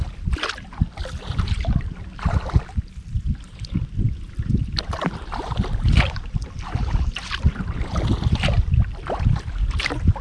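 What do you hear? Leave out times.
Kayak paddle blades dipping and pulling through flat water, repeated splashes and drips at a steady paddling rhythm, with wind rumbling on the microphone.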